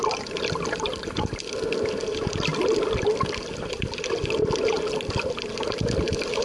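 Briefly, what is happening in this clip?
Water sloshing and bubbling around an underwater camera, with irregular small clicks and knocks throughout and a steady low hum.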